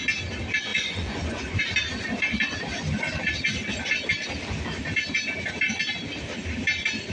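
Passenger train of LHB coaches passing at speed close by: a steady rumble of wheels on rail, with groups of sharp clicks about once a second as the bogies run over rail joints.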